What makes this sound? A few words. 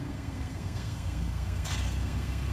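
cat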